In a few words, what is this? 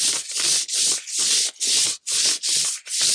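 paintbrush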